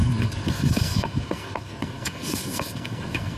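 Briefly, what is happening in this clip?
Pestle pounding in a small mortar.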